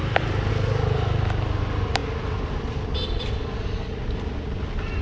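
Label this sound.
traffic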